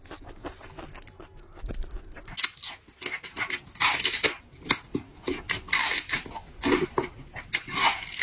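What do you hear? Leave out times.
Close-up crunching and chewing of fresh lettuce wraps.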